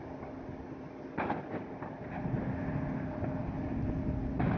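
Two distant aerial firework shells bursting, each a sharp bang with a short echo, about three seconds apart, the second the louder. Under them runs a steady low rumble with a constant hum.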